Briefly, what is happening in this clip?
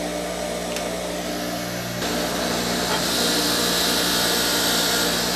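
Bench grinder running, its wire wheel scratching rust and scale off a steel ball-peen hammer head in several separate passes, with the motor's steady hum between them.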